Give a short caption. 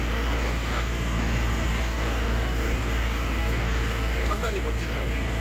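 Engine of a wooden passenger boat running steadily under way across the lake.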